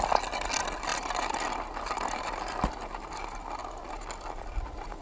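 Footsteps crunching across hard-crusted snow, with a dense crunching noise that eases off in the second half.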